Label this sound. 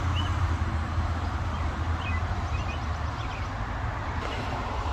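traffic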